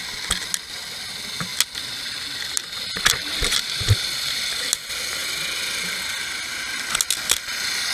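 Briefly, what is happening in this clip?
Underwater audio from a camera rig drifting over sandy bottom.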